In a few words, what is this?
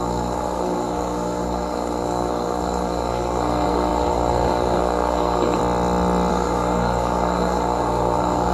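aquarium pump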